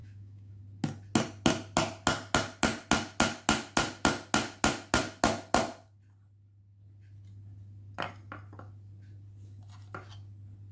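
Small hammer tapping a steel pin into a 3D-printed plastic piece resting on a wooden block: a quick, even run of about seventeen blows, some three or four a second, starting about a second in and lasting about five seconds. Later a few light clicks of plastic parts being handled, over a steady low hum.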